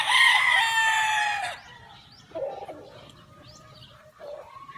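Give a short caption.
Gamefowl roosters crowing in turn, four crows spread through.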